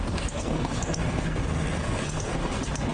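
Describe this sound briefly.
Freight train of auto rack cars rolling past at close range: a loud, steady rumble of steel wheels on the rails.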